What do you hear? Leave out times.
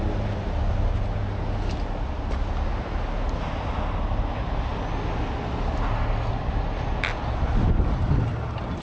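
Steady low hum of a running engine and passing freeway traffic, with a few sharp metallic clinks of tow chain being handled.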